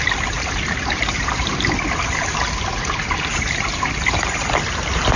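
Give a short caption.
Small, shallow forest brook trickling over stones: a faint, steady babble of water.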